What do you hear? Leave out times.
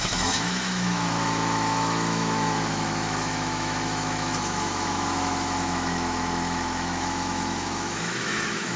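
A Honda Civic FK2's 1.8 i-VTEC four-cylinder engine (R18A2) heard at the stock exhaust tailpipe.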